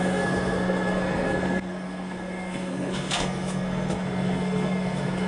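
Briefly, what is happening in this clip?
Steady machine hum with a thin high whine over it.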